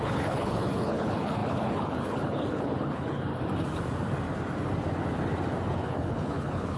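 Steady road traffic noise from cars, motorbikes and auto-rickshaws, heard from a bicycle moving along with the traffic.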